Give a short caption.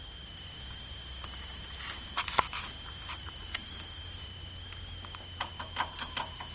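Pet hamster moving about its cage.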